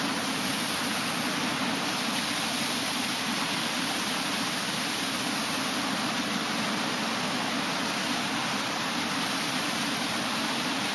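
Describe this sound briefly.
Ocean surf breaking and washing over the sand and rocks close by, a steady, continuous rush of water and foam.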